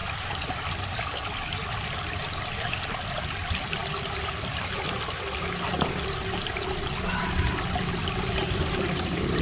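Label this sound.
river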